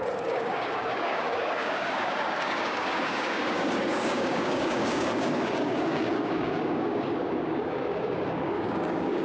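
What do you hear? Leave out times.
KAI T-50B Golden Eagle jet trainers flying a low aerobatic display, their single turbofan engines running loud and continuous. The noise swells and fades as they pass.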